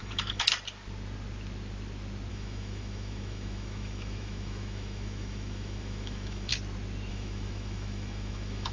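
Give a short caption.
Typing on a computer keyboard.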